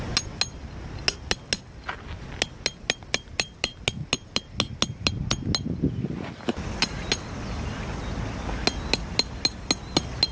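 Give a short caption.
Peg hammer driving a metal tent peg into gravelly ground.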